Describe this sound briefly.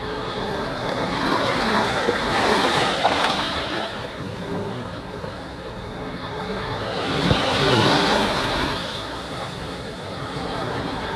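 Gentle surf on a sandy beach.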